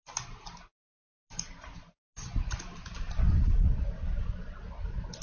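Clicking and tapping on a computer keyboard and mouse in short bursts, with a longer, busier run of clicks and low knocks in the second half.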